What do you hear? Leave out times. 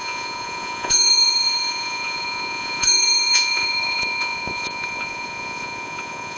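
Warmink Zaanse wall clock with a Hermle 8-day movement striking the hour on its bell.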